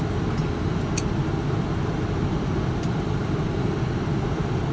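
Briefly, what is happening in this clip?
Steady low cabin noise of a Boeing 777-200 twin-jet in flight, heard from inside the economy cabin: engine and airflow noise with no change in level.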